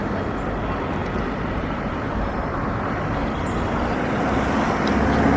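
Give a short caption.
City street traffic noise.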